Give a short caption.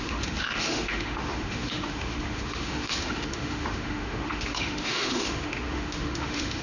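Close-miked eating of braised pork knuckle.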